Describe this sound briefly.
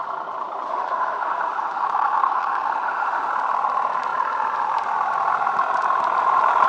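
Bachmann Class 37/4 model locomotive's DCC sound decoder playing a Class 37 diesel engine sound (Legomanbiffo Wensleydale sound file) through a thin bass-enhanced speaker. The sound fades a little as the train moves away.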